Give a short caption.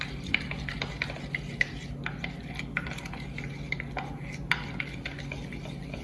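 A spoon stirring cornstarch into milk in a glass measuring cup, a quick run of light, irregular clinks and scrapes against the glass as the thickening slurry is mixed smooth.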